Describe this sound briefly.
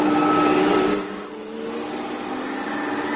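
Metal lathe running while a cutting tool turns a steel workpiece, peeling off long curled chips: a steady machine hum with a cutting hiss.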